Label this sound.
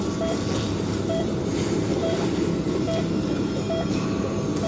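patient monitor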